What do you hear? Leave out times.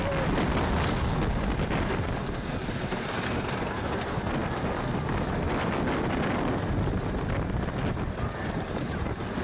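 Wooden roller coaster train running at speed along its wooden track, with heavy wind buffeting the microphone and a few brief screams from riders.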